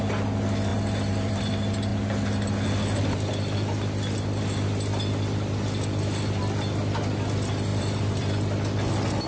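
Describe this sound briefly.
Rotary glass-bulb forming machine running: a steady mechanical hum with many small clinks and clicks from the moving chucks and glass.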